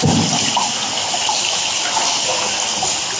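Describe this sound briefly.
Water trickling and dripping in a cave river, a steady splashy hiss.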